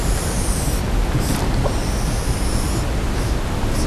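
Whiteboard marker drawing on a whiteboard: two long, faint, high-pitched strokes as it traces the curved lines of a diagram.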